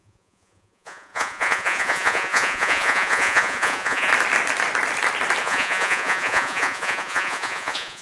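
Audience applauding. It starts abruptly about a second in, holds steady, and dies away near the end.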